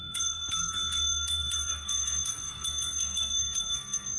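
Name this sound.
service bell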